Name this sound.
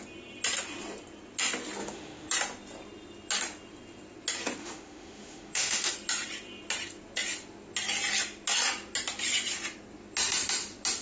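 cooking pot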